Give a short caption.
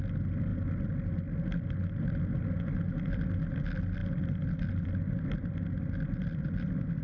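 Steady wind rush and low road rumble on a bicycle-mounted camera's microphone while riding a cross bike on asphalt, with faint scattered ticks.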